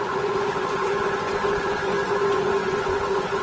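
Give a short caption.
Electric roller tube-bending machine running.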